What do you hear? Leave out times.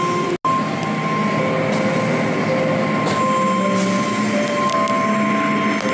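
Automatic car wash tunnel heard from inside a car: a steady rush of water spray and machinery with a steady whine and shifting hum from the wash motors.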